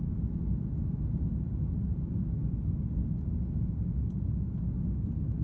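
Cabin noise of an Airbus A330-300 airliner in its climb after takeoff: the steady, deep rumble of the engines and rushing air, heard from a window seat.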